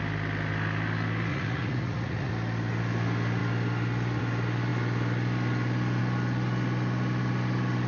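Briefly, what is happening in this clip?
John Deere 870 compact tractor's three-cylinder diesel engine running steadily under way.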